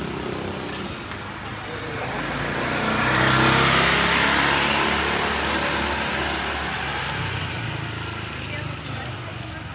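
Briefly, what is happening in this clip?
Street traffic.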